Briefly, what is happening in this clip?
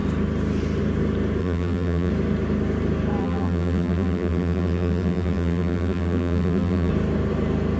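Engine idling steadily, a low even hum.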